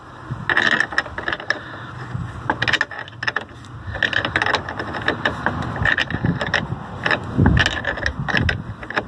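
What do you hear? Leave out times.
A 9/16 open-end wrench clinking on a 3/8 brass barbed fitting in short strokes as the fitting is screwed into a tapped hole in a plastic radiator tank: irregular metallic clicks and scrapes.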